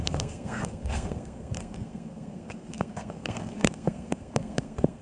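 A cat pawing and nosing a small toy on a doormat: soft rustling, then a quick run of sharp clicks and taps from about three and a half seconds in.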